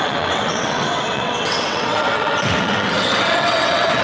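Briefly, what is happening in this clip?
Live basketball game on a hardwood gym court: the ball bouncing, sneakers squeaking in many short chirps, and players' voices calling out over the steady hum of the hall.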